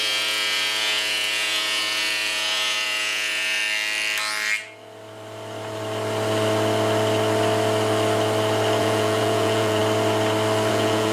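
Combination woodworking machine's jointer-planer running with a steady motor hum while a wooden strip is fed across the cutter, a loud rushing cutting noise. The cutting stops suddenly about four and a half seconds in and the machine runs on unloaded.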